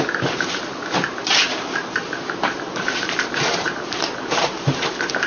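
Thick slime being stretched, folded and squeezed by hand, giving faint, irregular sticky clicks and small pops.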